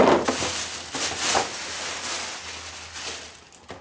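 Cardboard parts boxes being handled and shuffled on a workbench: rustling and scraping, loudest in a burst just after the start, then dying down.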